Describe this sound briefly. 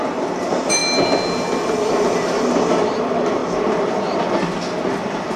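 Kintetsu electric train running along the track.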